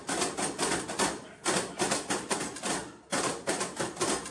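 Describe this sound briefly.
Four cantilever toolboxes played as percussion instruments: fast, rhythmic clattering and tapping, in short phrases separated by brief breaks.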